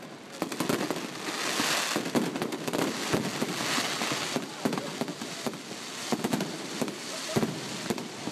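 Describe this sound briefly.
Fireworks display.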